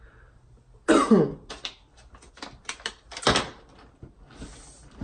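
A person coughing after drawing on a vape: a loud cough about a second in, with a falling voiced tail, and another at about three and a half seconds. Small clicks come between the two.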